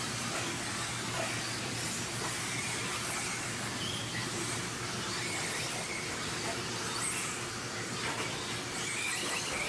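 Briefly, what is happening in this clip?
Several electric 1/10-scale 2WD modified-class RC buggies racing: high-pitched motor whine and tyre noise in a steady din, with a steady low hum underneath.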